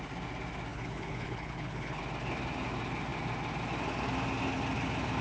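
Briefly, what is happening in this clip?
Diesel engine of Class 14 diesel-hydraulic locomotive D9520, a Paxman Ventura V6, working as it hauls a passenger train slowly away from the platform, heard from an open carriage window.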